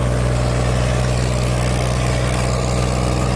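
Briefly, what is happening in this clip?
Sonalika 50 tractor's diesel engine held at constant high revs while straining to pull a harrow, its exhaust pouring black smoke; one steady engine note with no change in pitch.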